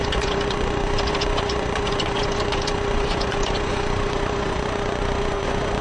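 Computer keyboard keys clicking as a short word is typed: a quick, uneven run of light clicks that stops about three seconds in, over a steady faint hum.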